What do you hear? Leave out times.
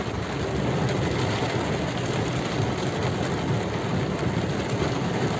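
Heavy rain falling on a car's roof and windscreen, heard from inside the moving car, with the steady noise of its engine and tyres running through floodwater underneath.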